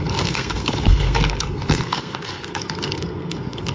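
Plastic packaging crinkling and crackling as hands pull the wrapping off and handle a shiny plastic pouch, in irregular sharp crackles with one louder crackle about half a second in, growing sparser toward the end.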